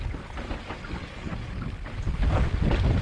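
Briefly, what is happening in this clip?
Wind buffeting the microphone of a camera riding on a mountain bike downhill, a heavy low rumble that swells and eases in surges, with scattered knocks and rattles from the bike running over the rough dirt singletrack.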